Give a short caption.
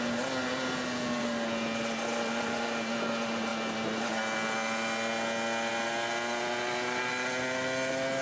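Performance-modified 2003 Aprilia RS125 two-stroke single-cylinder engine under way on the road.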